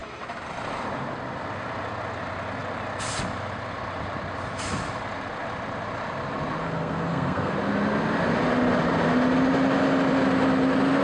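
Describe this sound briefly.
Fire department aerial ladder truck pulling away and driving past.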